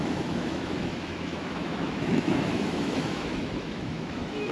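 Strong wind buffeting the microphone, with waves on a choppy, wind-whipped lake washing against the shore.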